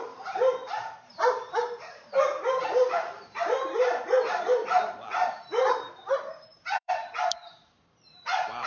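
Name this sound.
dog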